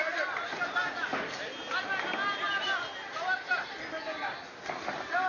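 Several people shouting and calling out over one another at a boxing bout, with no clear words.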